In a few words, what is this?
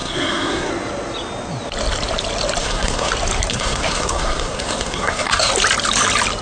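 water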